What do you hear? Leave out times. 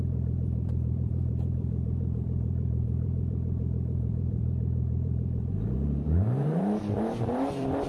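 Nissan Skyline R33's turbocharged straight-six idling steadily.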